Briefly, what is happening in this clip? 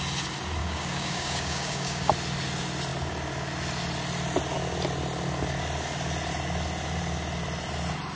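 Steady low hum of a motorized pesticide sprayer pumping through a long hose.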